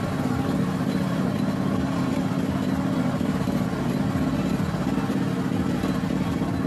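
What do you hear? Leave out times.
Small engine of a water pump running steadily at constant speed.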